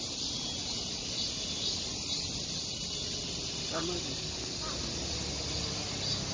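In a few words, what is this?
insects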